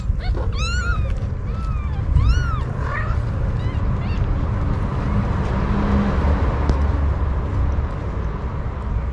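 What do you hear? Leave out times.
Newborn kittens mewing.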